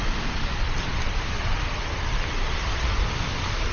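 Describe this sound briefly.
Wind buffeting the microphone in a heavy, uneven rumble, over the steady wash of small waves breaking on the shore.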